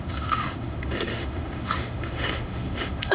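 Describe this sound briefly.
Crunchy snack chips being chewed close to the microphone over a steady low hum.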